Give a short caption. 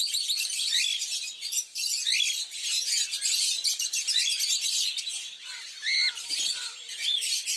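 A flock of cockatiels chirping and chattering, many short high calls overlapping without a break.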